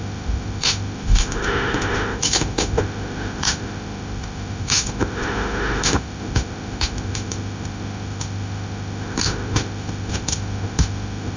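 Irregular small metallic clicks and ticks of a lock pick and tension wrench working inside a laminated padlock's keyway as the pins are picked one by one, the sharpest clicks about half a second in, around four and a half seconds in and near nine and a half seconds in.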